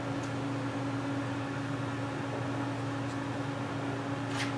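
Steady low electrical or mechanical hum, such as a fan or appliance running, with a faint click near the end.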